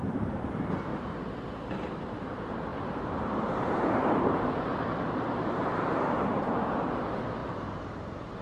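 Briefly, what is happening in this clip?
Diesel engines of a tracked excavator and a site dumper working, revving up and down under load over a steady engine drone.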